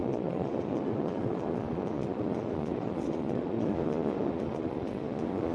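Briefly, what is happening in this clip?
Wind rushing over a phone's microphone on a fast bicycle descent.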